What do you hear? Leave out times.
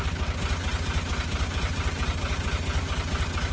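Diesel engines of a backhoe loader and a farm tractor running steadily, a low, even chugging with no change in speed.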